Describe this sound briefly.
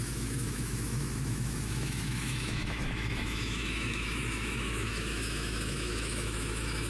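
Massey Ferguson 385 tractor's four-cylinder diesel engine running steadily under load, with its rear cutter implement working through dry straw.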